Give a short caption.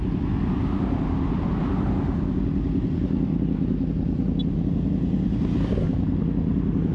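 Several sport motorcycle engines running together at idle.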